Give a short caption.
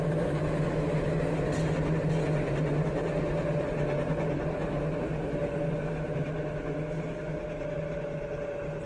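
Steam train running along the track.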